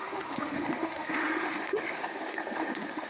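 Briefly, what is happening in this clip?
Underwater water noise: irregular gurgling and sloshing surges against a waterproof compact camera's body while snorkelling.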